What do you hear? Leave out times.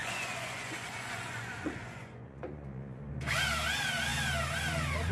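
Makita cordless drill running in long trigger pulls, its whine wavering in pitch under changing speed and load.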